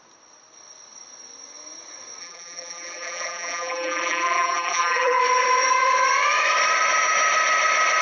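Planetary-geared 36 V 500 W e-bike hub motor spinning up under throttle, running free in the stand: a whine of several tones that rises in pitch and grows louder for about five seconds, then holds steady. A thin, steady high tone sounds throughout.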